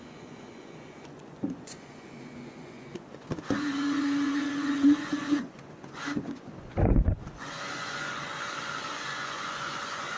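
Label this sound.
power tool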